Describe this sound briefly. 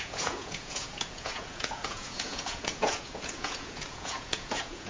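Mesozooic game cards being dealt one by one onto a cloth-covered table: faint, irregular soft flicks and slaps of card on card.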